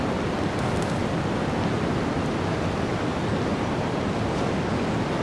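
Steady winter wind ambience: an even rushing noise, heaviest in the low end, with a few faint soft rustles about half a second in.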